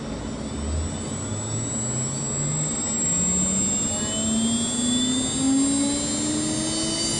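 CNC router spindle spinning up toward about 20,000 RPM with a 3D-printed PLA bit fan on the bit: a whine that rises steadily in pitch and levels off near the end, over a steady high-pitched tone.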